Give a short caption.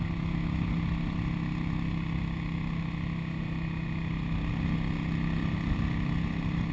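Motorcycle engine running steadily at cruising speed, with wind noise rumbling on the microphone.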